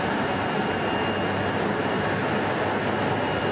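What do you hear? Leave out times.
Inside a small propeller plane's cabin: steady engine and propeller noise on the approach.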